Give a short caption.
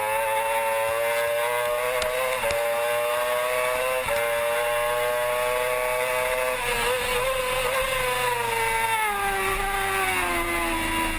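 Yamaha R6 600cc inline-four racing engine heard onboard, revving hard through the gears.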